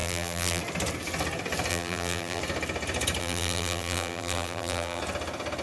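Powertrac Euro 50 tractor's diesel engine running steadily, its firing pulses making a fast, even clatter.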